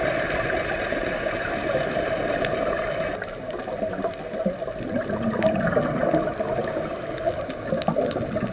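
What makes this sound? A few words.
scuba regulator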